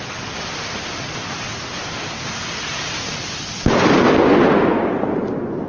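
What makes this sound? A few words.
firecracker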